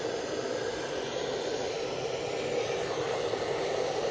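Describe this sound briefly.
Handheld gas blowtorch burning with a steady, unbroken noise, its flame held on a crucible to melt a borax flux coating into a glaze.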